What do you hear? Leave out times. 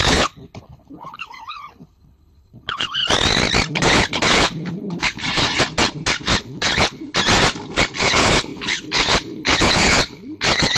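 Red foxes squabbling: harsh rapid gekkering chatter mixed with high wavering squeals.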